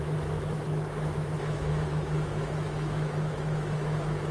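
River cruise boat's engine running with a steady hum, over the rush of the churning wake along the hull.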